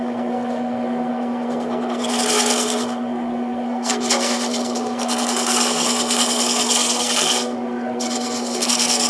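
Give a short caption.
Wood lathe running with a steady hum while a hand-held steel tool scrapes the spinning chair rung's tenon, trimming it to a lighter fit. The scraping comes in three stretches of hiss.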